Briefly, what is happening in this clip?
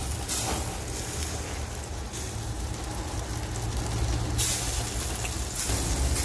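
Beef hot links sizzling on a Weber Q gas grill: a steady hiss with a low rumble underneath and several short, sharp pops of spitting juices, as the heated sausages begin to split.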